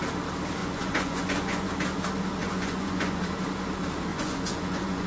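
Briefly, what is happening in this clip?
Steady low machine hum.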